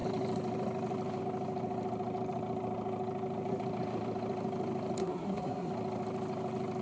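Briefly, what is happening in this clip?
Yamaha 9.9 outboard motor on an inflatable boat running steadily at an even pitch, with a few faint clicks over it.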